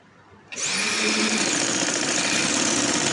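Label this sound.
sewing machine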